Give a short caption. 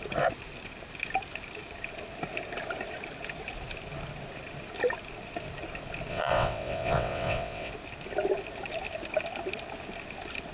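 Underwater ambience picked up by a camera held below the surface: faint water sounds with a steady hum and scattered sharp clicks and knocks.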